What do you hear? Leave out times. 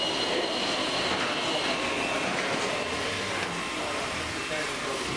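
Boatyard workshop ambience: a steady run of machinery noise with faint high steady whines, small knocks and indistinct voices.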